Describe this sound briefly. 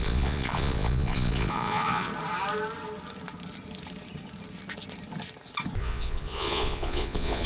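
Close-miked chewing of a soft jaggery rasgulla: quiet wet mouth sounds and small clicks.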